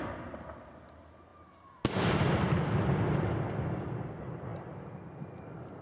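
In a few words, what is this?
fireworks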